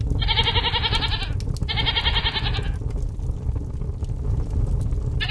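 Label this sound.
goat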